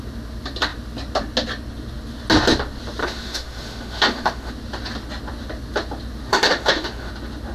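Hard plastic knocks and clicks of a component-drawer cabinet being offered up and hung on pegboard hooks: scattered light taps, one louder knock a third of the way in, and two close knocks near the end.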